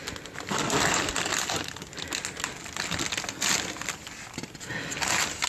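Plastic air-cushion packaging and tissue paper crinkling and rustling in irregular bursts as a spiral-bound planner is shifted and lifted in its box.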